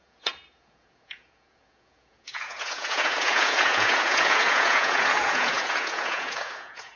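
Two sharp clicks of snooker balls, the first under half a second in and the second just under a second later, then audience applause that swells and fades away over about four seconds.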